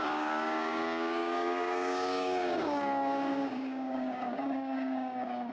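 BMW 2002 hillclimb car's 2.0-litre four-cylinder Formula 2-derived racing engine running at high revs as the car passes. The note climbs slowly, drops sharply about two and a half seconds in, then holds steady at a lower pitch.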